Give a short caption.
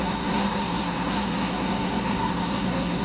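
Truck-mounted carpet-cleaning machine running steadily at constant speed: an even engine hum with a steady higher tone that does not change.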